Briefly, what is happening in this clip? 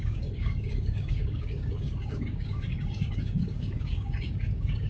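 Harbour ambience at night: a steady low rumble with faint small ticks and patter scattered over it.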